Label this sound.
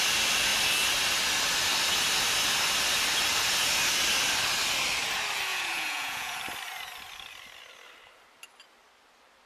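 angle grinder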